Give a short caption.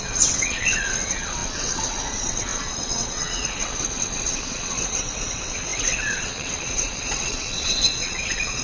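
Insects droning in one steady high-pitched note.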